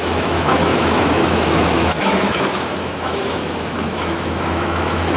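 3D CNC wire bending machine running: a steady hum and mechanical whir, with a few sharp metallic clicks, one clear one a little past one and a half seconds in.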